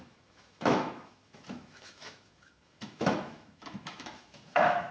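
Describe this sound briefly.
Wooden parts of an adjustable sawbuck knocking and scraping as its movable uprights are slid along the frame and a piece of wood is set in the cradle: irregular wooden knocks and clunks with sliding scrapes between, a few of them sharp and loud.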